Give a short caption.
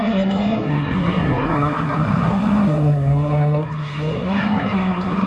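Drift cars sliding through a corner in tandem: engines revving up and down over and over while the tyres squeal.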